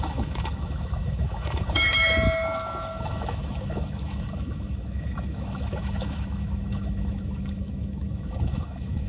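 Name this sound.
metal clang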